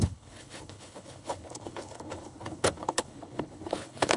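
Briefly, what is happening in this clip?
Small metallic clicks, rattles and scrapes of a wiring harness ring terminal and a 10 mm nut being fitted by hand onto a fuse box power stud.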